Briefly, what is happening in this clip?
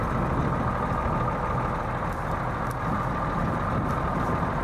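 ERF EC11.38 Olympic tractor unit's Cummins M11 straight-six diesel idling steadily.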